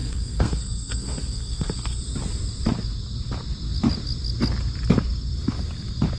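Footsteps of a person walking on asphalt, about two steps a second, with a steady high-pitched hum behind them.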